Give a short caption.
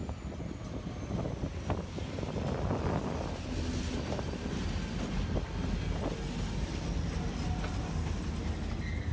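An 81 class diesel locomotive hauling a container freight train past, its engine a steady low rumble.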